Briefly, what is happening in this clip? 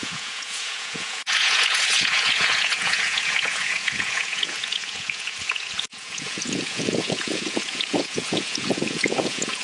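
Marinated chicken pieces sizzling and crackling as they fry in oil and butter in a large metal pot, the sizzle changing level abruptly a few times.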